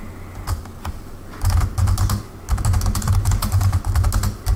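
Typing on a computer keyboard: a few scattered keystrokes, then a quick steady run of key clicks from about one and a half seconds in.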